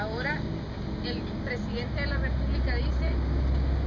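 Low engine rumble of a passing motor vehicle, growing louder about halfway through, under quiet talking.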